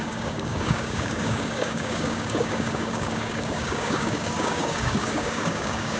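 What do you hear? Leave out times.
Water lapping and gurgling against a boat's hull, over a steady low hum.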